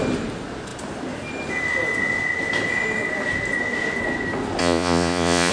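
A60 stock Underground train standing at the platform with its equipment running: a steady high warning tone sounds for about three seconds, then the sliding doors close about four and a half seconds in with a sudden clatter.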